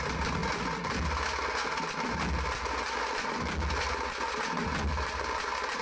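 Drum band playing: large bass drums on wheeled stands and shoulder-slung drums beaten with sticks in a fast, dense, unbroken rhythm, with heavy low thuds pulsing through it.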